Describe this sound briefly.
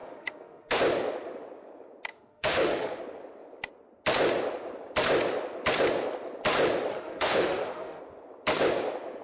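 Ten semi-automatic shots from a 5.56 AR-15 Dissipator rifle with a 16-inch barrel and rifle-length gas system, each a sharp crack with a ringing tail.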